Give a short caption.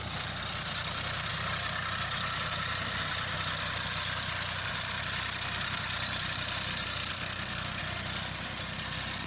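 Massey Ferguson 1035 DI tractor's three-cylinder diesel engine running steadily under load while it pulls a tillage implement through dry soil.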